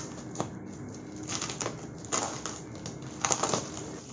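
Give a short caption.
Clear plastic wrapping on a cardboard parcel being pulled and torn by hand.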